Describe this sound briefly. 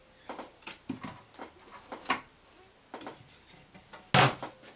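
Scattered soft clicks and knocks of a handheld camera being moved around.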